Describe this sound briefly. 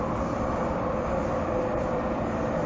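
MTR M-train electric multiple unit heard from inside the car while running.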